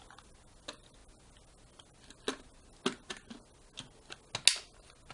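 A few scattered light clicks and taps of hard plastic, the loudest about four and a half seconds in, as the bin of a Dyson V6 cordless stick vacuum is handled and fitted back onto the cyclone.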